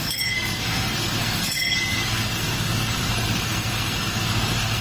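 Ship's machinery running with a steady low drone. A small altar bell rings twice, briefly, at the elevation of the chalice, about half a second and two seconds in.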